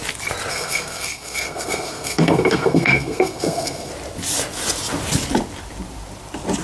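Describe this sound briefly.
Steel spanners clinking on the nuts and cast-iron body of a steam waggon regulator valve as it is dismantled, with tools clattering on a metal bench. The clinks come a few at a time.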